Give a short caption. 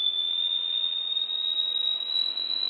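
A pure sine tone sweeping slowly upward from about 2,000 to about 7,000 hertz, heard through a Galaxy DX2547 CB radio's receiver.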